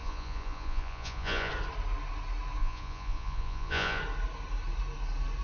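1910 Vulcan 0-4-0 narrow-gauge steam locomotive under way, heard from the cab: a steady low rumble with two sharp bursts about two and a half seconds apart, like someone hitting a snare drum.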